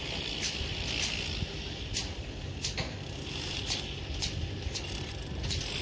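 Steel tie wire being twisted around slab rebar crossings with hand tying hooks by several workers: irregular sharp metallic clicks and clinks, one or two a second, over a steady low background rumble.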